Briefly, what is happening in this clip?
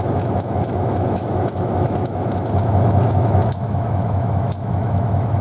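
EMD SW1500 switcher locomotive's 12-cylinder diesel engine idling, a steady low drone.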